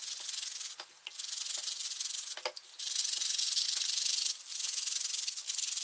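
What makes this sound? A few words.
sanding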